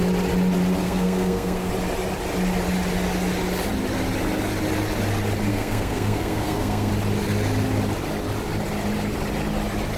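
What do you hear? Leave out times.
Small waves washing up and running back on a sandy beach.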